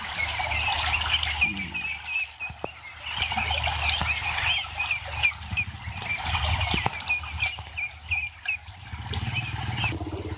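A flock of two-month-old domestic ducks calling all at once, many short high peeping calls overlapping throughout.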